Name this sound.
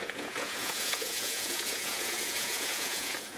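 water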